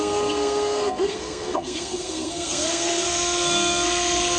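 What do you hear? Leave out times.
Electric motors of a WLtoys 16800 RC toy excavator whining as the boom, arm and bucket move. The pitch steps and glides as the functions start and stop.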